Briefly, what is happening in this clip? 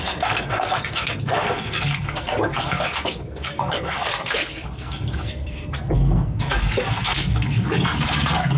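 Water splashing and sloshing in a plastic tub as a hand scoops it over a dog being bathed.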